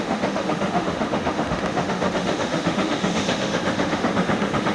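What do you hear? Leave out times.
BR Standard Class 9F 2-10-0 steam locomotive, fitted with a single chimney, working hard on a departure with a rapid, even beat of exhaust.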